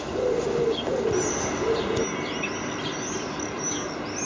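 Garden birdsong at dusk: a pigeon cooing in low, level notes that stop suddenly about two seconds in, while a small songbird's high chirps and short trills repeat through the rest.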